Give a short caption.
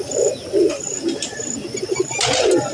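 A flock of Teddy pigeons cooing continuously, many birds overlapping, with several short bursts of wing flapping.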